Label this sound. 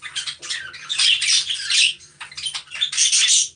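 budgerigar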